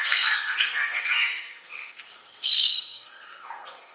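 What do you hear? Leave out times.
Birds calling.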